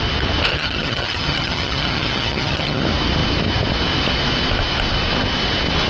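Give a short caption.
A hamster chewing a piece of bok choy up close.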